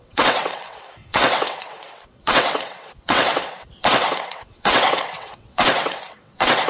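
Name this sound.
pistol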